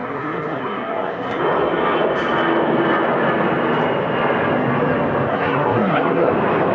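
Airbus A320 twin jet engines at take-off power as the airliner climbs out. A loud roar swells about one and a half seconds in and holds, with a thin steady whine above it.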